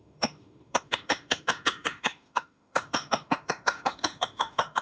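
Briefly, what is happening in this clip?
A hand tool working a wooden pole on a trestle.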